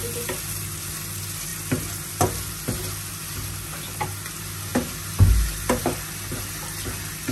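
Sliced chicken sausages sizzling in oil in a non-stick pan, stirred with a wooden spatula that knocks and scrapes against the pan every so often. There is a heavier knock about five and a half seconds in.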